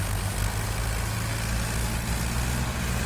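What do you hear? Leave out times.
Tractor diesel engines running hard under load, pulling a loaded trolley stuck in sand.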